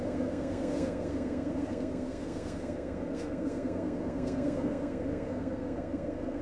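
Steady hum inside the passenger cabin of a Roslagsbanan X10p electric train standing at a platform, with a few faint clicks and a brief hiss starting near the end.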